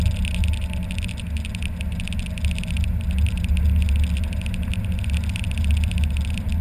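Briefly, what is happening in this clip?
Mazda MX-5 Miata's inline-four driving at a steady pace with the top down: engine drone mixed with road and wind rumble heard in the open cockpit. Its strength rises and falls a little.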